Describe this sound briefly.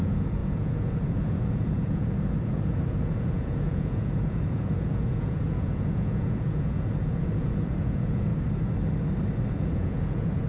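Airbus A319 cabin noise on descent: the steady drone of the jet engines and rushing airflow, deep and even, with a faint steady hum, as heard from a window seat beside the wing.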